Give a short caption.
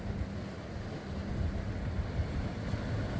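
Sea waves washing in over and between boulders on a rocky shore, swelling and easing in surges, with wind buffeting the microphone.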